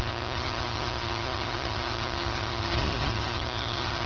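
Steady electrical mains hum in the recording: a low buzz with a stack of even overtones, holding at one level throughout.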